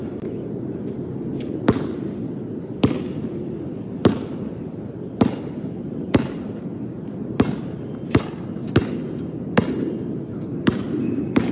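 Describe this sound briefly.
Basketball bouncing on an outdoor hard court as a player dribbles.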